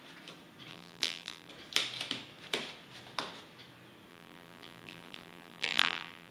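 Cardboard shipping box being opened by hand: about six short, sharp rips and scrapes of packing tape and cardboard, the loudest near the end.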